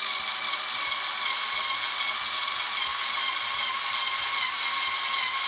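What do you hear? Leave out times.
Hyper Tough 4.8-volt cordless screwdriver with a drill bit in its chuck, running steadily under pressure as it bores a pilot hole into a wooden shelf board.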